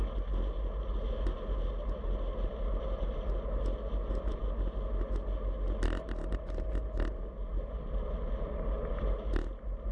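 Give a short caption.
Steady wind rush and tyre noise on a handlebar-mounted camera's microphone on a moving road bike, heaviest in the low rumble.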